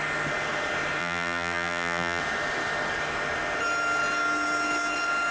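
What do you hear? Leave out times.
Electric wood router running continuously, cutting finger-joint slots in wood: a steady high motor whine.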